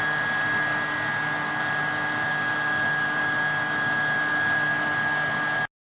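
SilverCrest stand mixer motor running steadily with a high whine, beating creamed butter and sugar as eggs are added. It cuts off suddenly about five and a half seconds in.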